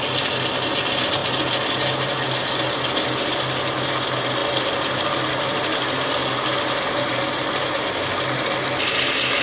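Chicken masala sizzling steadily as it fries in a steel pot on the stove, turned now and then with a wooden spatula.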